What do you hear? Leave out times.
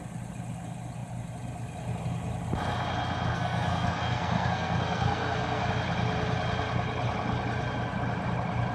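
Diesel engines of John Deere tractors running under load while one tractor is stuck in deep mud.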